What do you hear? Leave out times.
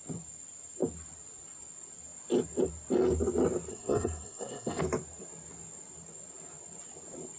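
Handling noise in a small aluminium boat.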